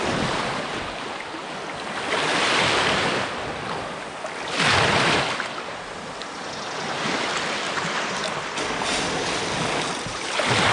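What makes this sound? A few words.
waves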